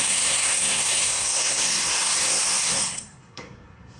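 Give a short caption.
A power tool running on bolts: a few short bursts.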